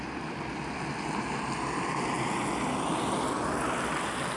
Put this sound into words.
Soundscapes > Urban
voice 10 14-11-2025 car
What: Car passing by sound Where: in Hervanta, Tampere on a cloudy day Recording device: samsung s24 ultra Purpose: School project